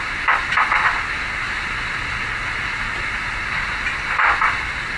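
Sound decoder of a Roco H0 model DB class 86 steam locomotive playing its handbrake sound: a quick run of short metallic clicks at the start and two more about four seconds in, over a steady hiss.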